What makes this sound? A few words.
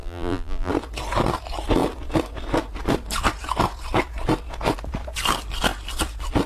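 ice chewing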